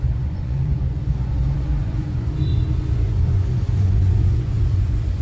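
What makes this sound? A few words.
vehicle engine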